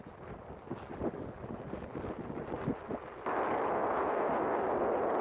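Wind buffeting the microphone: irregular low thumps over a rush of noise, jumping suddenly to a louder, steady roar of wind noise about three seconds in.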